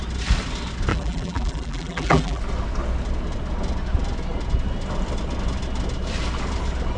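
Sailboat's inboard engine running steadily while motoring out of a marina, a low even rumble, with a few light knocks on deck.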